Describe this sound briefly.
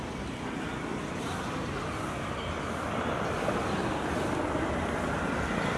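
Steady roar of road traffic.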